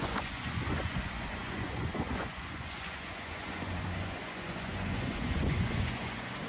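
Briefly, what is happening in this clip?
Wind buffeting the microphone as a heavy low rumble.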